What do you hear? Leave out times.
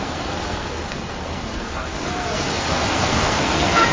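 Small Black Sea waves breaking and washing up over a pebble beach.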